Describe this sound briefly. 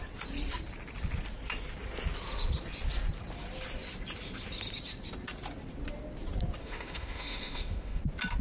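A few faint metallic clicks from a disc-brake caliper and its pads being handled, over a quiet outdoor background with a bird calling faintly.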